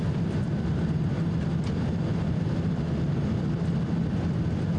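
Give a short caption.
Steady low cabin rumble of a Boeing 767-300 airliner on approach, from its jet engines and the airflow past the fuselage, heard from a window seat over the wing.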